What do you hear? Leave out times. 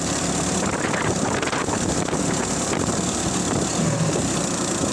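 Small motorcycle engine running steadily while riding along.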